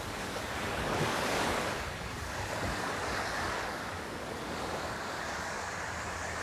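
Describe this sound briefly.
Small waves breaking and washing up onto a sand beach.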